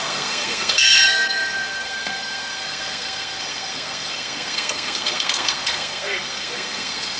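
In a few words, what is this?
signal bell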